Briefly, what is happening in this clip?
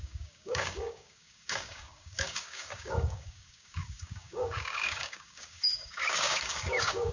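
Nứa bamboo being chopped with a blade.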